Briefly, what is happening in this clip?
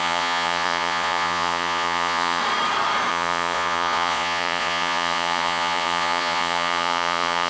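Handheld heat gun blowing steadily over wet acrylic paint, warming the silicone oil so that cells rise through the top layer.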